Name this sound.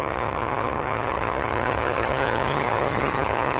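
car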